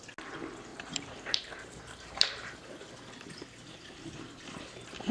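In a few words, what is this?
cat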